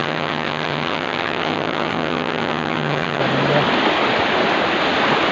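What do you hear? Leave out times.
Creek water flowing steadily over rocks, a constant rushing hiss.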